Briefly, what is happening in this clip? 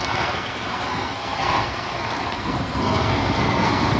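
Heavy cab-over truck's diesel engine running under load as it ploughs through broken river ice, with a few sharp knocks of ice slabs against the truck.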